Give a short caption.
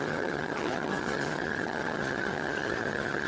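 NYC Subway 1 train (R62A cars) running through a tunnel, heard from inside the car: a loud, steady rumble of wheels on rail.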